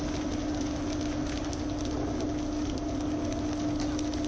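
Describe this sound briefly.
A fishing boat's engine running steadily: a constant hum over a low rumble, with an even rushing noise from wind and water.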